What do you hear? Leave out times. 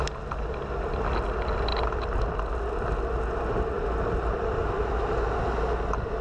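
Loud, steady wind rushing over the microphone of a bike-mounted camera on a fast downhill ride, a dense low rumble.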